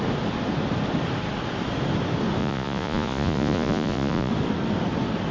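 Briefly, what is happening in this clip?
Air rushing over the onboard camera of a Bixler 3 RC foam plane in flight, a loud steady roar of wind, with the thin whine of its electric motor and propeller slowly rising and falling in pitch under it.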